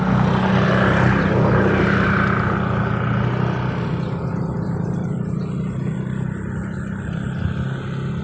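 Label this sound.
vehicle engine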